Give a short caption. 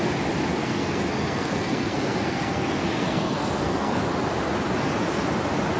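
Fast-flowing mountain river rushing steadily over rocks and rapids, an even, unbroken rush of water.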